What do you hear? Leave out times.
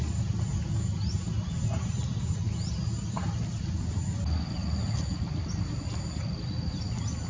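Insects calling high in pitch.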